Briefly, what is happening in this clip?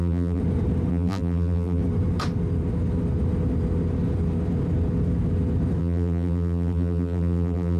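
Airbus A320 cabin noise: a steady, loud drone of the jet engines and airflow, with a low rumble and a constant hum.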